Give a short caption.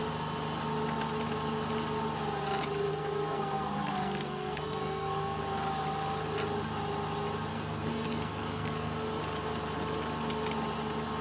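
Kubota RTV 1140 CPX's three-cylinder diesel engine running steadily under load as the tracked utility vehicle drives through deep snow, with scattered knocks and rattles.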